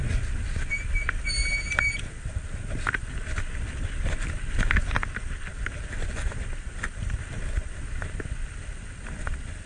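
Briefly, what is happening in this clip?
Wind rushing over the microphone of a camera on a moving bicycle: a steady rumble.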